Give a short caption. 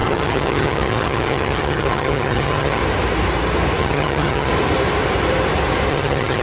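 Automatic car wash's air dryer blowers running with a steady, loud rushing noise as a car rolls out of the tunnel.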